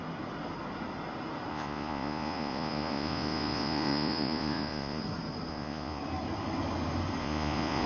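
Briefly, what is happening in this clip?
Modern low-floor articulated tram rolling past close by: a steady rumble of steel wheels on rail with faint whining tones that slide in pitch.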